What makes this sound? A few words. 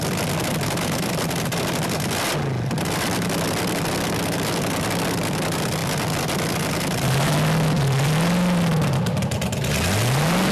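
dragster engine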